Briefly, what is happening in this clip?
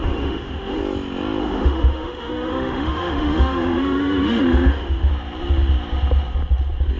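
Dirt bike engine ridden hard on dirt, its revs climbing and dropping again and again as the rider accelerates, shifts and backs off through corners.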